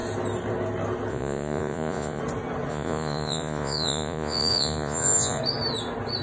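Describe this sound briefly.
Newborn French bulldog puppy squeaking.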